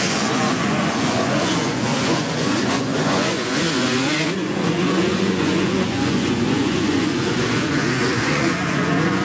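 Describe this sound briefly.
Many vintage motocross bike engines racing together in a pack, revving, their pitches rising and falling over one another.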